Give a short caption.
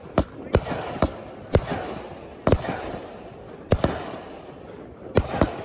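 Aerial fireworks.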